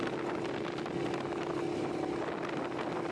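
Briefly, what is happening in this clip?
Small street motorcycle engine running steadily at low speed as the bike rolls past close by, with wind buffeting the microphone.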